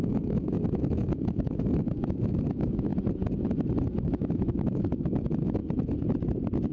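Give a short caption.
Motorcycle engine accelerating.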